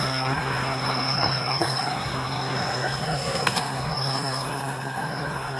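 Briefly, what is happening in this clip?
An 8060 combine harvester running while it harvests rice: a steady engine drone under the dense whirr of its threshing machinery.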